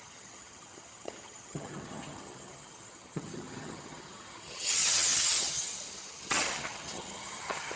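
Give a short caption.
Fireworks.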